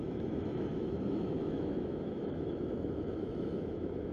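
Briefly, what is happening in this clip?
Ocean surf surging and breaking against a rock ledge.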